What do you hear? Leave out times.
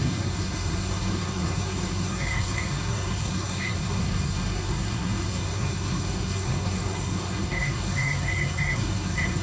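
DMG Mori NTX 1000 CNC turn-mill machine running with its spindles turning at several thousand RPM: a steady mechanical hum with many steady tones. Brief high chirps come a few times.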